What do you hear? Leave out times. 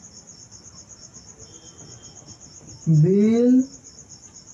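Cricket chirping in a steady, high-pitched pulsing trill throughout.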